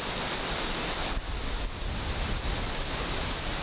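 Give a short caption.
Flooded Winooski River running high over its falls and rapids: a loud, steady rush of churning whitewater, with wind rumbling on the microphone.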